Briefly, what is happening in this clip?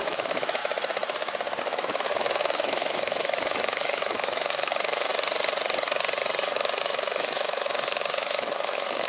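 Four-row combine harvester running while cutting rice: a loud, steady mechanical drone with a busy rattle from the engine and the cutting and threshing machinery.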